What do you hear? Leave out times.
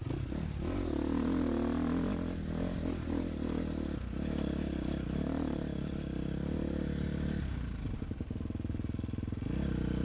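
Dirt bike engine riding a rough trail, revving up and down over and over, with knocks and rattles.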